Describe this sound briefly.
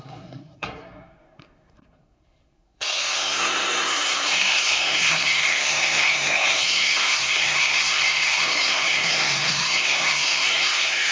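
Handheld angle grinder cutting through a perforated steel cable tray.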